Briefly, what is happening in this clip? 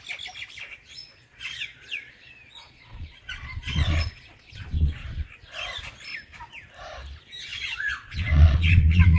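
Indian ringneck parakeets chattering: quick runs of short, high chirping calls, nearly continuous. Low rumbles come through a few times.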